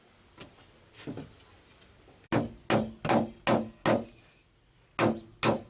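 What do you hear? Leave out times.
A hammer nailing wooden planks onto a frame.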